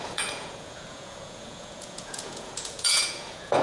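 A few faint clinks of kitchen utensils: a small click about half a second in and a brief, sharper clink or scrape about three seconds in, with quiet between.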